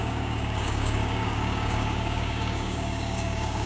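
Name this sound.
tractor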